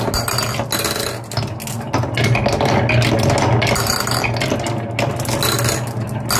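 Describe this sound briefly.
Marbles rolling and clattering along the wooden tracks of a marble run: a dense, irregular stream of small clicks and knocks as they wind down a spiral and wavy carved wooden channels.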